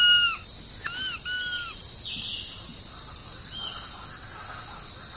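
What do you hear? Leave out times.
A steady high-pitched insect chorus.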